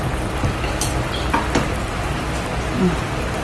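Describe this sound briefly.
A metal fork scraping and tapping on a plastic cutting board as boiled chicken is shredded, giving a few sharp clicks.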